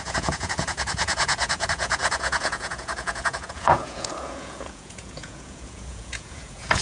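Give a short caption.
Pen scribbling on paper with rapid back-and-forth strokes, colouring in, in three stretches. Several sharp taps fall between the stretches, the loudest of them being the loudest sounds here.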